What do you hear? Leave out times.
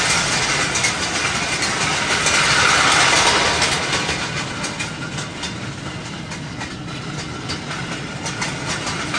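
Mettoy tinplate clockwork train running on tinplate track: the whirring clockwork motor and rattling wheels click over the rail joints.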